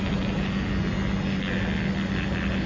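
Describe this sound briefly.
Small motor of an Avon battery-powered nail-shaping machine running with a steady hum as its spinning tip is moved over the eyebrow.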